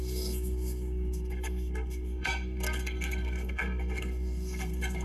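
Two sharp clicks of small metal parts, a little over a second apart, with a fainter one near the end, as the oiled relief-valve plug bolt and washer are handled against the oil pump cover. Under them runs a steady low hum.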